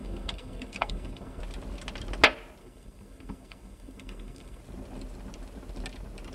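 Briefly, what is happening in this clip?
Wood fire crackling as the logs burn.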